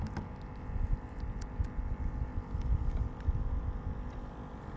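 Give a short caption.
Low, uneven wind rumble on the microphone with scattered sharp clicks and knocks of gear being handled in a kayak.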